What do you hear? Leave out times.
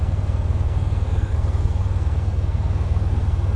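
Motorcycle engine idling steadily at a standstill, a constant low rumble.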